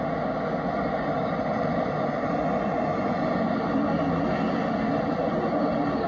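Steady, loud city street noise of passing road traffic.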